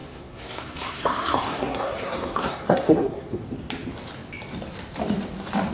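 Crinkling and rustling of a snack packet of dried fish sticks as it is torn open and the sticks are pulled out: a run of irregular crackles.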